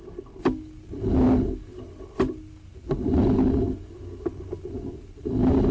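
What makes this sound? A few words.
camera cable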